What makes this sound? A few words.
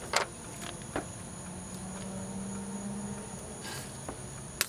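reservoir cap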